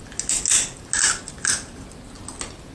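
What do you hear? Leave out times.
Snow crab leg shell being cracked and picked apart by hand and eaten close to the microphone: a string of short, irregular crunchy snaps and cracks.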